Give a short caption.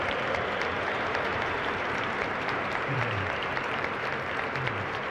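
Large audience applauding. It starts at once, holds steady.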